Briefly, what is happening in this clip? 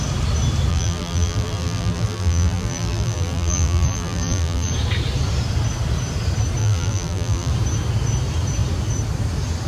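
Outdoor ambience: a steady low rumble under a fast, high-pitched pulsing insect trill.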